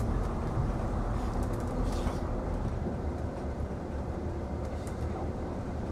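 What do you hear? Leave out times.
Routemaster coach bus moving along a street, heard from inside: its diesel engine runs with a steady low drone, and the body gives occasional small rattles and clicks.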